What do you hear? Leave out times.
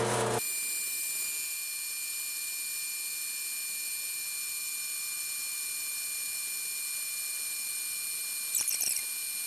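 Drill press running a homemade milling spindle with a 3/16-inch end mill cutting a slot in nylon.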